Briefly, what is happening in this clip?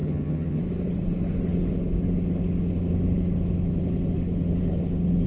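Boat motor running steadily with a constant low hum.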